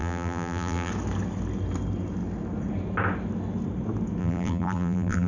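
Water being poured into a kadhai of hot fried onion and spice masala, a soft, steady liquid sound, with one short, louder sound about three seconds in.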